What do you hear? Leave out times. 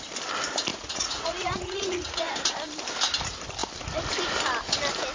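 Sled huskies drinking from metal bowls: an irregular patter of lapping and small clicks against the bowls.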